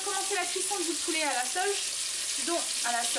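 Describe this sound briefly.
Chicken pieces sizzling as they brown in a frying pan: a steady frying hiss.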